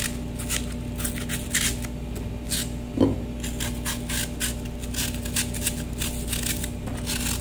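Kitchen knife cutting an apple into cubes: a run of short, crisp cuts and scrapes at an uneven pace, with one dull knock about three seconds in.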